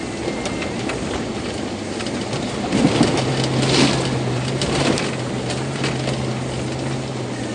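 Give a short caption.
Off-road SUV's engine and tyres heard from inside the cab on a rough dirt track.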